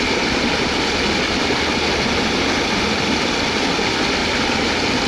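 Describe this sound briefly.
Creek water rushing over a flat rock ledge in a small cascade: a steady, unbroken rush of running water.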